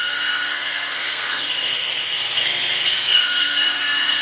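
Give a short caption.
Table saw running with a steady whine.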